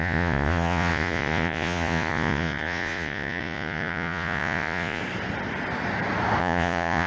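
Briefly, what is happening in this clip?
Passing road traffic with wind on the microphone.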